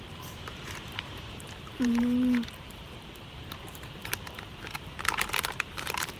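Crinkling and crackling of a popping-candy packet being handled, in a burst of sharp crackles past the middle. About one and a half seconds in there is one short hummed note.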